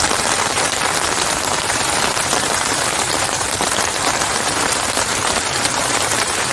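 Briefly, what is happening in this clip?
Steady rain falling on open water: countless small drops striking the surface, blending into an even hiss.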